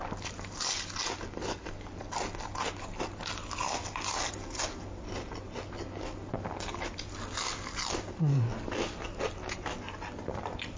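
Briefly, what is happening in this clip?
Mukbang eating sounds picked up close on a clip-on mic.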